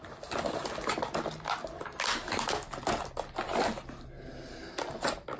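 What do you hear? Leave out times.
Clear plastic toy packaging and small plastic toy pieces being handled as a playset is unpacked.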